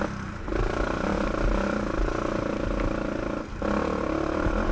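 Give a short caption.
A 2005 Honda 400EX ATV's single-cylinder four-stroke engine.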